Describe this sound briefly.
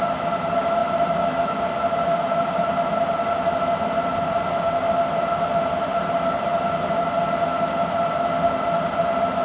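Electric-vehicle quick charger running while charging a car: a steady electrical whine in two pitches, one an octave above the other, over a constant hiss and low hum.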